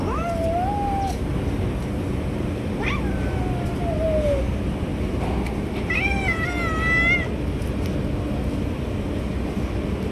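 Stray cats meowing to be fed: about four separate meows, mostly falling in pitch, the longest and loudest a wavering one around the middle, over steady low background noise.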